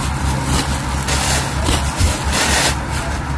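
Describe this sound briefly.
Clear plastic packaging rustling and crinkling as it is handled.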